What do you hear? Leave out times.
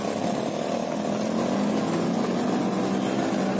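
A small auto-rickshaw engine running steadily, heard from inside the open passenger cab while riding, with a constant hiss of rain and tyres on the wet road.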